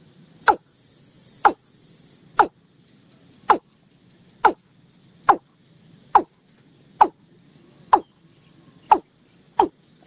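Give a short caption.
Watercock calling, a recording of the kind played as a hunting lure.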